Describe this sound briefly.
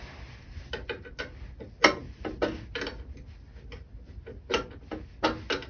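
Irregular clicks and taps as a hand twists and releases the newly fitted toothed drive belt on the lathe's pulleys, checking that it is tensioned so it will only just twist.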